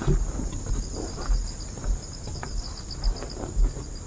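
Insects trilling steadily in a high pitch, with a faster pulsing chirp beneath it, over soft irregular footfalls on a wooden boardwalk.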